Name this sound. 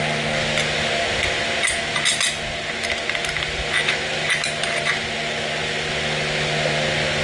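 clutch plate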